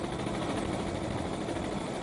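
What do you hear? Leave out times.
Helicopter engine and rotor running steadily, heard from on board: a constant low hum with a thin high whine above it.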